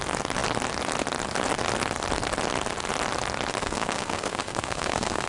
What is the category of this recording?
Soundscapes > Nature